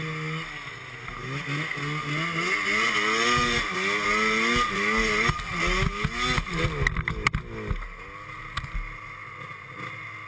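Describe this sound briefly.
Snowmobile engine revving up and down as the sled rides through snow.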